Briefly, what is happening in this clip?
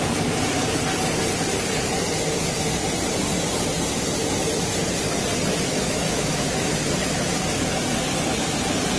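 Sago pearl processing machinery running with a steady, loud mechanical din and a faint hum.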